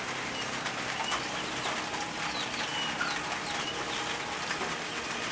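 Scattered short bird chirps and calls over a steady low background hiss and hum.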